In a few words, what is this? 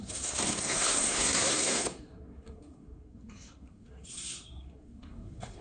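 knitting machine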